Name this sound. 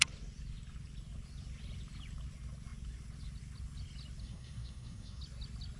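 fishing reel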